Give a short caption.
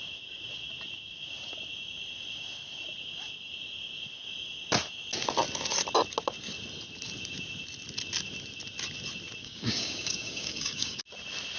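Insects trilling steadily.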